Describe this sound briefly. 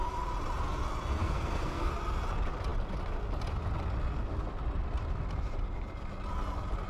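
Electric dirt bike motor whining while riding, its pitch rising and falling with the throttle, under heavy wind buffeting on the helmet-mounted microphone.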